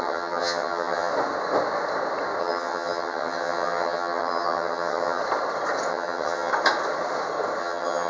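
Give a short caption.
213 series electric train heard from inside the front car: wheels clicking over rail joints in pairs under a steady running rumble. The pairs come further apart and grow softer as the train slows into the station.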